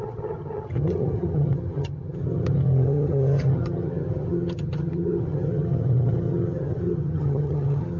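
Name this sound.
car engine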